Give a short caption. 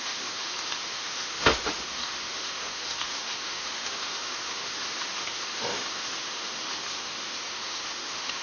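Meatballs frying in oil in a cast-iron skillet: a steady sizzle. A few sharp clicks break it.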